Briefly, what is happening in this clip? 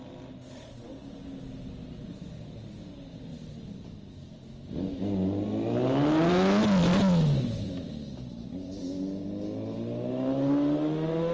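Custom Suzuki 750 motorcycle engine with a modified exhaust, accelerating and revving while being ridden. Its pitch climbs and eases several times.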